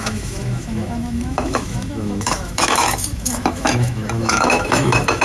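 Tableware being set down on a restaurant table: a few knocks, a clatter about halfway, then a quick run of ringing clinks near the end from bowls, a stainless rice bowl and a spoon.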